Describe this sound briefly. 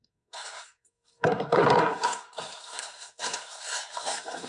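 Cardboard packaging and plastic wrapping being torn, crinkled and shuffled in irregular bursts as flat-pack furniture panels and a small cardboard parts box are unpacked.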